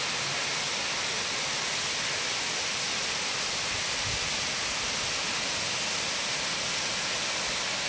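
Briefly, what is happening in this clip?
Waterfall cascading down a steep rock face: a steady, unbroken rushing of falling water, strongest in the hiss.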